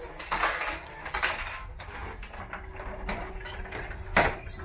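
A hand pushes open a vending machine's clear plastic dispensing flap and takes out a dropped beer can, with light clicks and knocks and one sharp knock near the end. A low steady rumble and hum sit underneath.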